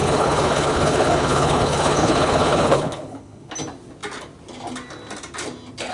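Electric sewing machine running at a steady speed, stitching a straight-stitch seam, then stopping abruptly about halfway through. Faint clicks and handling noises follow as the work is finished off at the machine.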